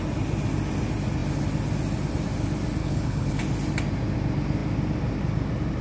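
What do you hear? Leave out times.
Engine of a crawler-mounted water-well drilling rig running steadily with a low, evenly pulsing drone.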